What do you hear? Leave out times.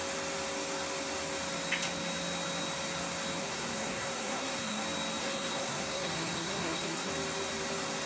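Steady low electrical-sounding hum over a hiss.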